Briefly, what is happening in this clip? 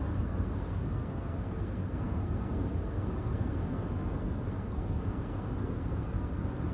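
Steady low rumble of a car's engine and road noise, heard inside the cabin while the car is driving.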